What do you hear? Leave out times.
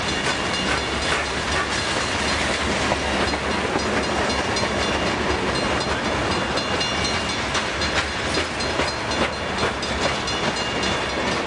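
Freight cars of a long manifest train rolling slowly past close by: a steady rumble with the clatter of steel wheels over the rail joints.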